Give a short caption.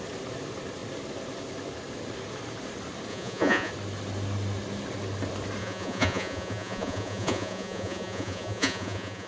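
Cooking pots simmering on an electric stove, giving a steady bubbling hiss. A wooden spoon stirs, and there are several sharp knocks of utensils against the pots.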